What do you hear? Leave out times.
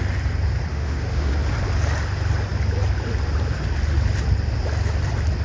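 Boat under way: a steady low drone with the hiss of water and wind on the microphone.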